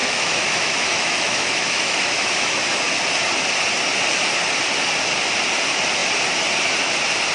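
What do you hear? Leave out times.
Steady rushing of a large waterfall cascading over rock steps.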